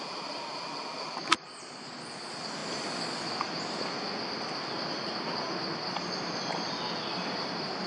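Steady high-pitched drone of insects in the trees, with one sharp click about one and a half seconds in.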